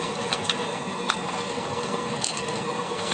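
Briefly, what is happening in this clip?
Petrol burner of an NVA Kleinküche field kitchen running steadily with a constant hum, heating the pots.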